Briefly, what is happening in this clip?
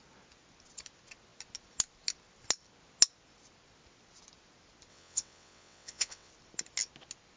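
Titanium magnetic gravity knife (Daily Carry Co MagBlade) being flipped open and closed by hand: a string of sharp, irregular metallic clicks and clacks as the handle halves snap together on their magnets.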